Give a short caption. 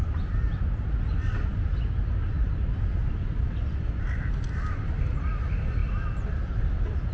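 Birds chirping and calling in short, scattered notes over a steady low rumble.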